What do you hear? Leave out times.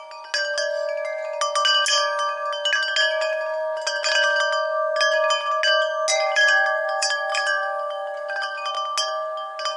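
Wind chimes tinkling.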